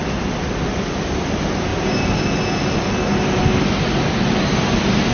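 Steady city street noise: an even low rumble and hiss, with faint thin high tones a little after one and a half seconds in.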